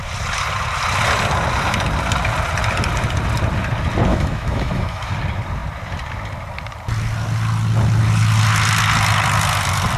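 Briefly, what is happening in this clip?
Light-aircraft piston engines and propellers. One high-wing taildragger runs as it lands and rolls out.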